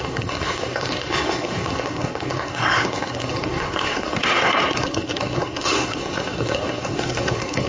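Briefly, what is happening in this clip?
Hands handling leafy greens and dropping them into a steel pot of water: faint rustling and a few light knocks against the pot.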